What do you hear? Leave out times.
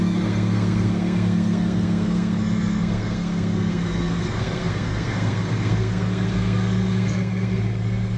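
Heavy mining machinery running steadily with a loud, deep, even drone.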